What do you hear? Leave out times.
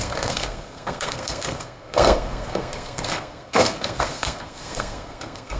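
Hands handling card-box packaging, with irregular rustling, crinkling and sharp crackles of cardboard and wrapper.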